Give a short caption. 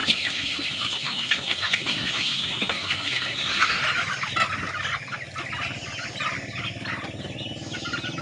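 A large flock of 45-day-old white cockerels peeping and clucking all at once, a dense, continuous high-pitched chatter.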